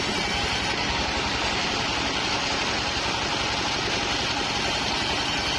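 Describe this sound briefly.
Mobile band sawmill running steadily: its engine and band blade make an even machine noise while waru (sea hibiscus) timber is sawn into boards.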